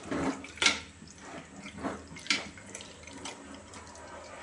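Spatula stirring yogurt-marinated duck meat in a metal cooking pot: a handful of faint, short wet squelches and scrapes spread over a few seconds.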